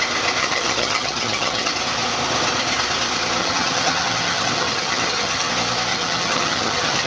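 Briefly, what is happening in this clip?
Naturally aspirated Cummins 5.9 inline-six diesel running at idle on its first start after a rebuild, a steady diesel clatter.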